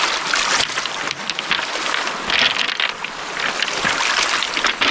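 Small waves lapping and washing over a pebble shore, with quick splashes and little clicks of water among the stones.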